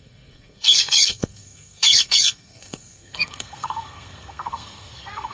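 Indian ringneck parrot giving shrill, wavering screeches in two quick pairs, the first about half a second in and the second about one and a half seconds in. After that only a few faint, short chirps are heard.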